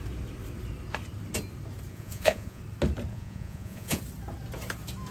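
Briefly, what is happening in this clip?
Metal spatula and spoon clicking and scraping against cast-iron and brass apam balik griddle pans, in scattered knocks and taps, over a steady low rumble.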